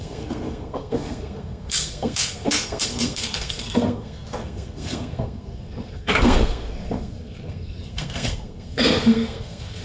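Kitchen handling noises: a run of clicks and light knocks, then one loud heavy thump about six and a half seconds in, like a door shutting, and a shorter knock near the end.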